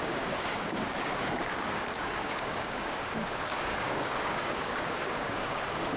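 Creek water rushing steadily through a shallow riffle around a canoe, with light splashes of paddles dipping.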